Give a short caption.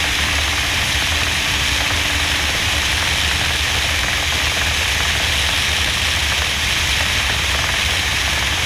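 NASCAR stock car's V8 at speed, picked up by a roof-mounted GoPro: a loud, steady rush of wind buffeting the camera over a muffled engine drone. The engine note barely changes, so lifting and getting back on the gas through the corners can hardly be heard.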